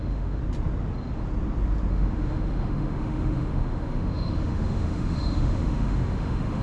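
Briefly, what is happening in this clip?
City street traffic: car engines and tyres passing on a narrow street over a steady low rumble.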